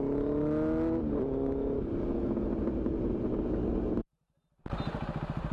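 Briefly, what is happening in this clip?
Motorcycle engine heard from the rider's seat: the revs fall steadily as the bike slows.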